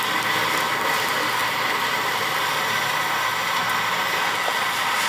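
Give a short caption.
Blowtorch flame running steadily, a continuous even hiss, as it burns popcorn kernels.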